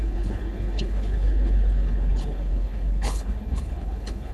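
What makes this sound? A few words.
vehicle engine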